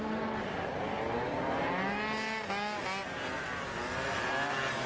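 Scooter engines revving, their pitch rising and falling, with one sharp climb and drop about two to three seconds in.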